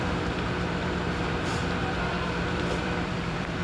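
Fire engine's engine running, a steady drone with a constant low hum.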